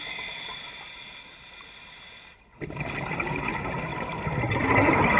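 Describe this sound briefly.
Water bubbling and gurgling, in several short stretches that each start suddenly and fade away, with abrupt cuts between them.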